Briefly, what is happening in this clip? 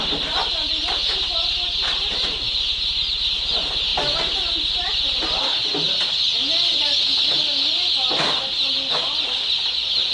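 Dense, continuous peeping of a large flock of baby chicks, hundreds of high calls blending into one steady chorus.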